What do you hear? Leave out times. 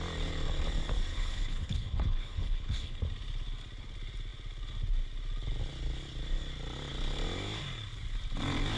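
Dirt bike engine running and revving repeatedly, the revs rising and falling several times, as the bike rides through a shallow, rocky creek.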